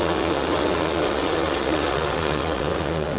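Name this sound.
tractor engine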